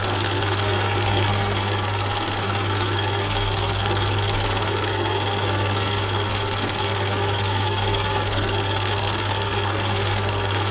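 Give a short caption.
Super 8 film projector running: a steady mechanical hum and whir from its motor and film mechanism.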